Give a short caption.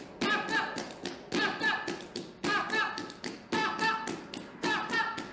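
Kathak dance footwork.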